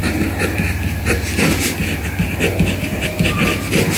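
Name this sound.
pen writing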